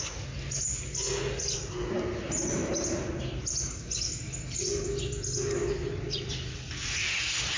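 Small birds chirping in quick runs of short, high, falling notes, then a short burst of noise about seven seconds in.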